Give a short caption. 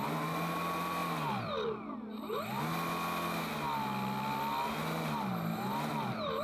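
Electric motor and air propeller of a model boat running at a fixed throttle. The whine repeatedly drops in pitch and climbs back as the transmitter's stability control cuts throttle during turns. The first dips are long and deep; later ones come quicker and shallower.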